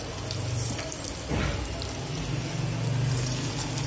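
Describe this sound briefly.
Breadcrumb-coated onion rings sizzling and crackling as they are dropped into hot oil and deep-fry.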